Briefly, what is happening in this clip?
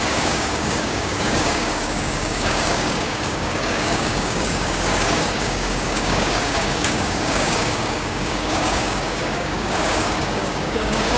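A steady rushing noise throughout.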